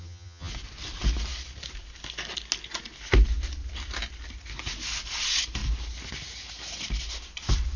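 Hands handling and opening the cardboard retail box of a Focusrite Scarlett Solo 4th Gen audio interface: packaging scraping and rustling, with several knocks. The loudest knock comes about three seconds in.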